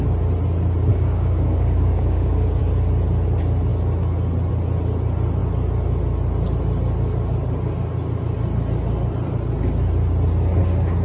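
A steady low rumble with no clear events, easing briefly about eight and a half seconds in.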